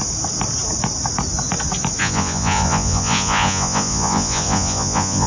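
Tennis ball tapped and bounced with a racket and on a hard court, a quick, irregular run of sharp taps, several a second, mixed with shoe steps. A steady high insect buzz runs underneath.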